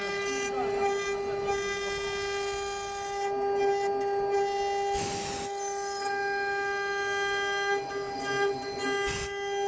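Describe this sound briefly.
AKM3015 rotary CNC router's spindle running at a constant high speed, a steady whine with a fixed pitch, as the router cuts wood.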